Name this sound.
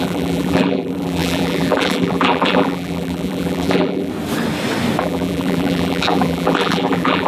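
drop table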